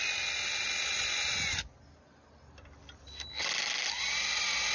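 Cordless power driver with a 10 mm socket backing out the vacuum pump's mounting bolts. It runs steadily with a faint wavering whine and stops about two seconds in. After a short pause it gives a brief louder burst and then runs steadily again.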